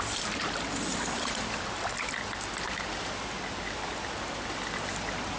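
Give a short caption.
River water flowing steadily over a rippled stretch.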